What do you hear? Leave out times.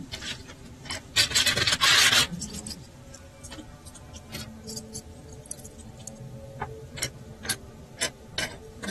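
Light clicks and taps of plastic 3D puzzle-ball pieces being picked through, handled and set down on a wooden table.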